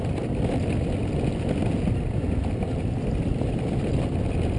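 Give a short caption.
Honda Transalp's V-twin engine running steadily.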